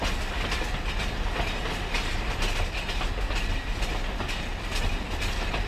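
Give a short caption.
Alishan Forest Railway train running, heard from inside a passenger car: a steady low rumble of wheels on the track with a few sharp clicks.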